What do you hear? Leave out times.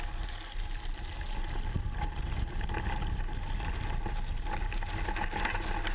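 Mountain bike rolling down a loose gravel track: heavy wind rumble on a fork-mounted camera's microphone, tyres crunching over stones and the bike rattling, with frequent clicks and knocks.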